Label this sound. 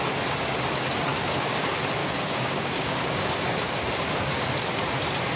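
rain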